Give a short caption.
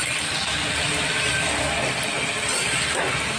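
Metal spatula stirring shredded cabbage into frying chana dal masala in a kadhai: a steady low sizzle with scraping, and about five sharp knocks of the spatula against the pan.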